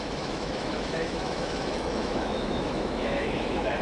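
Steady rumble of a diesel locomotive at work while a locomotive rolls slowly on the rails.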